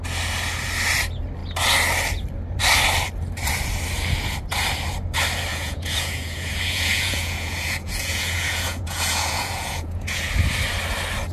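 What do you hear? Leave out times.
Trowel scraping and spreading wet cement plaster in repeated short strokes.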